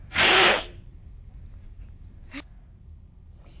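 A child's voice giving one short, very loud, breathy roar-like shout into a close microphone, about half a second long. A faint click follows a couple of seconds later.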